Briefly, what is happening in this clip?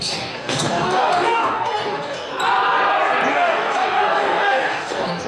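Volleyball being played in a large, echoing gym: sharp smacks of the ball being hit by hands and striking the floor, several times through the rally, under continual shouting from players and spectators.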